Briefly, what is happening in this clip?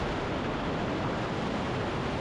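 Whitewater river rapids rushing: a loud, steady wash of fast-moving water with no breaks.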